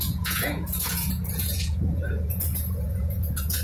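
Repeated sharp metallic clinks and clicks of longline fishing gear being handled into a wire basket, over the steady low drone of the fishing boat's engine.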